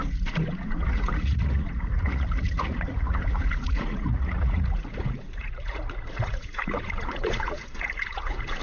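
Canoe paddle strokes in lake water: the blade dipping and pulling, with water trickling and splashing off the paddle and against the hull in an irregular rhythm.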